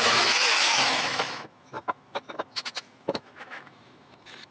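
An electric power tool running with a steady hum, fading out just under one and a half seconds in. A few faint, scattered clicks and taps follow.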